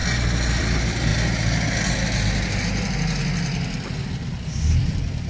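A steady low rumble with a hiss above it, easing off over the last two seconds.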